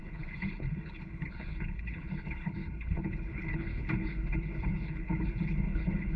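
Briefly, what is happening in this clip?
Off-road vehicle driving slowly over a rough dirt trail, heard from inside the cab.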